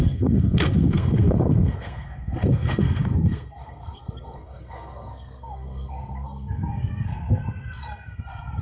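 Low rumbling and a few knocks on the phone's microphone for the first three and a half seconds, then a quieter outdoor background with faint bird calls.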